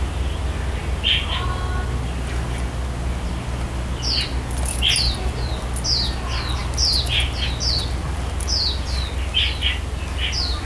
杉福村, Hsiao Liouciou Island - In the old house
Birds singing, In the old house
Zoom H2n MS +XY
Pingtung County, Taiwan